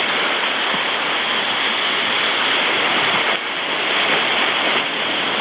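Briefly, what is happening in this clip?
Whitewater rapids rushing loudly and steadily around an inflatable raft.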